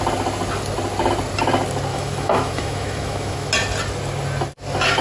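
A metal ladle scraping and clinking against a steel pot as thick curry is served, in short strokes with one sharp clink about two and a half seconds in, over a steady low hum.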